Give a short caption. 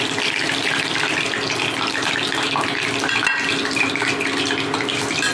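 Battered chicken lollipops deep-frying in hot oil in an iron kadai: a steady, dense crackling sizzle over a low steady hum.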